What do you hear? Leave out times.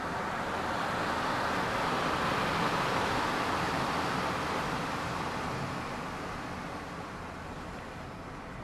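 Car driving through a mountain stream that pours across the road, heard from inside the car.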